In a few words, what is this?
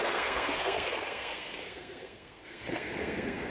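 ocean waves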